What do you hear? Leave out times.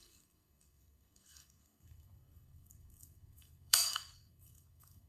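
Metal spoon stirring a wet filling of chopped tuna, onion, pepper and diced cheese in a glass bowl: soft squishing and scraping.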